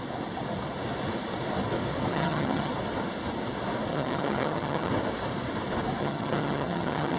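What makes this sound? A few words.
wind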